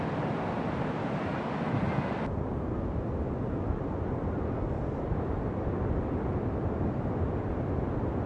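Steady rushing of wind on the microphone over the low, continuous roar of ocean surf breaking on the beach.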